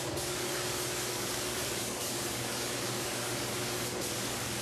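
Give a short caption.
Gravity-feed compressed-air paint spray gun hissing steadily as clear coat is sprayed.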